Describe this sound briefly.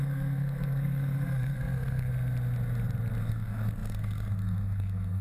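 Motorcycle engine running under the rider.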